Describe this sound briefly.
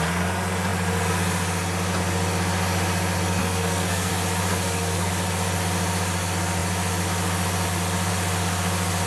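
The 49 hp Yanmar diesel engine of a Cooks AC3649 portable hydraulic sawmill running at a steady, even speed while its hydraulics work the log loader.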